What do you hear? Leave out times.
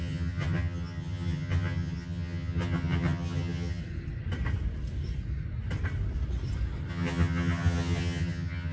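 Double-stack freight cars rolling past at track side: a steady low rumble of the train, with the wheels clicking and clacking over the rail joints.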